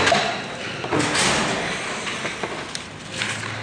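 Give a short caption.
Newsprint pages rustling and crackling as a newspaper is opened and its pages handled and turned, in a run of short, irregular swishes.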